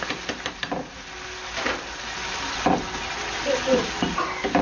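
Sauce sizzling in a frying pan while a spoon stirs it, with scattered scrapes and knocks of the spoon against the pan over a steady hiss.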